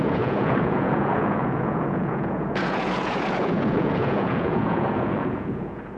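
Thunder: a loud rumbling crash, then a second sharp crack about two and a half seconds in, and the rumble dies away near the end.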